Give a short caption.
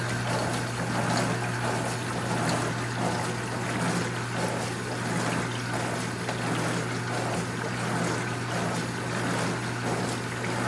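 Jaime tank-fed countertop dishwasher running its wash cycle. Its pump motor hums steadily while water sprays and splashes inside, in a quick, even pulsing.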